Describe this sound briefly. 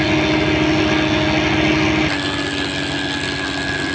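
Wood thickness planer running steadily with a constant hum and whine as it planes a red meranti board.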